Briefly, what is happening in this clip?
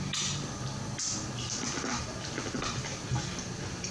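Close-up eating sounds of biting and chewing corn on the cob.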